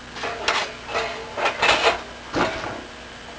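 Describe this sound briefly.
Thin sheet-metal panels of a flat-pack firebox stove being handled and fitted together: many light clinks and taps.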